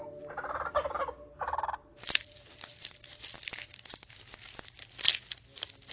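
Wild turkey tom gobbling in two short warbling bursts. About one and a half seconds in, this gives way to a run of crackling and snapping clicks as a giraffe pulls leaves from a tree branch.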